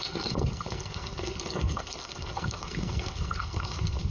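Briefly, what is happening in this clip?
Dishes being washed by hand in a plastic basin: water sloshing and trickling, with a few sharp clinks of bowls and pots.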